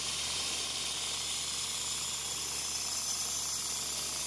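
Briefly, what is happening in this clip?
FL Smithe AF automatic clasp envelope machine running at speed: a steady, loud mechanical rattle of its feeder, folding and conveyor mechanisms over a low hum.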